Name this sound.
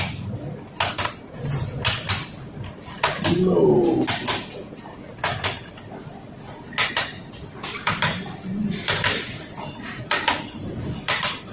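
power switch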